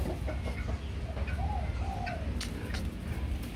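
Soft bird calls in the background, a pair of short arched notes a little after one and a half seconds in, over a low steady rumble. A single sharp click about two and a half seconds in.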